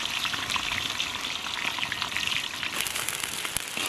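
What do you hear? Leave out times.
Sliced onions frying and sizzling in a large black cooking pot over a wood fire as a metal ladle stirs them.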